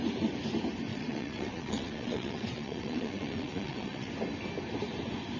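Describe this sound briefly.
Indian Railways passenger coaches running past, a steady rumble of steel wheels on the rails.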